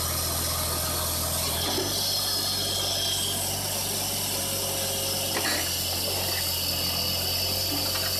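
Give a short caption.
Engine of a homemade firewood processor running steadily to drive its hydraulics.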